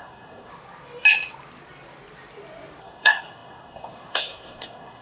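Metal spoon clinking against a glass jug and a ceramic bowl while sauce is spooned between them: three separate clinks, the last one longer.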